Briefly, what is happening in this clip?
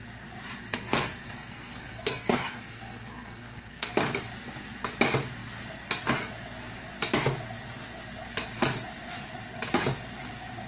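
A metal cooking utensil knocking and scraping against a metal cooking pot while food is stirred.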